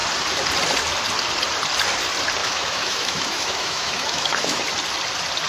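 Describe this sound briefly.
Shallow rocky stream running steadily.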